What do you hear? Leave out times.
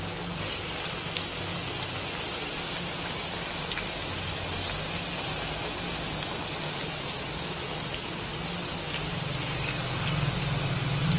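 Rice-flour papdi deep-frying in hot oil in a kadhai: a steady sizzle with scattered small pops and crackles.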